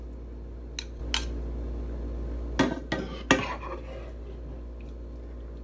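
Metal spoon clinking against a pan and a ceramic bowl while noodles are served with a spoon and a plastic spatula: two light clicks, then three louder clinks about two and a half seconds in.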